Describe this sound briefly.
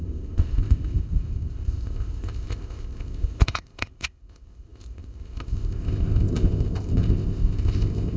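Downhill mountain bike rattling over a dirt trail at speed, with wind buffeting the helmet camera's microphone.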